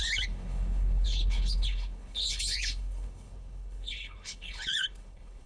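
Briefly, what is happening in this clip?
Cockatiels chirping and squawking, with bursts of rapid chatter.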